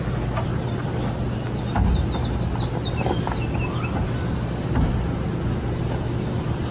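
Two sharp thumps about three seconds apart over a steady low hum, with a few short bird chirps between them; the hum drops away near the end.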